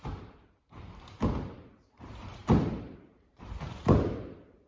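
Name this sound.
trampoline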